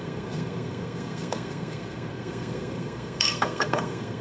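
A quick run of light metallic clicks and clinks about three and a half seconds in, as a steel-band piston ring compressor holding a piston is set against the cylinder bore of a Predator 212 engine block. Before that there is only a faint steady room hum.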